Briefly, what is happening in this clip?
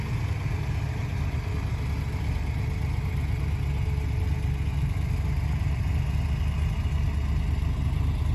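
1964 Chevy II's 406 V8 idling steadily.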